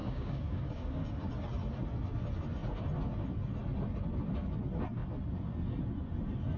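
Steady wind rush on the microphone with road and engine noise from a motorbike riding along a road, unbroken throughout.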